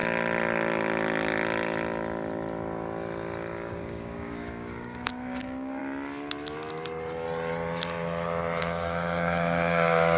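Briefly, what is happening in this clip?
Radio-controlled P-40 Warhawk model plane flying past overhead, its engine and propeller droning. The pitch and loudness rise and fall as it passes.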